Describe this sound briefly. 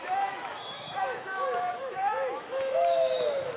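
Indoor volleyball match in a large hall: many overlapping voices of players and spectators calling and shouting, with the smack of volleyballs being hit and bouncing on the court.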